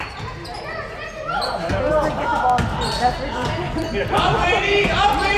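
Basketball being dribbled and bouncing on a hardwood gym court during play, a scatter of short knocks, with voices calling around it.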